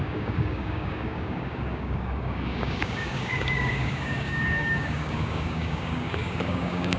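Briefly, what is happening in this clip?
Steady low rumble of road traffic with engine hum.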